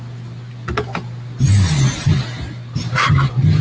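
A steady low electrical hum with a few faint clicks and knocks, and a muffled low-pitched sound in the second half.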